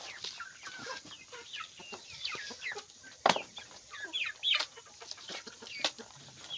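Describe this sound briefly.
A flock of chickens clucking busily as they crowd a trough at feeding time, many short quick calls overlapping.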